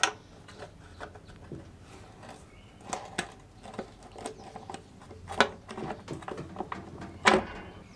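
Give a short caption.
Clinks and taps of a spanner and small steel parts being handled as a bracket is unbolted.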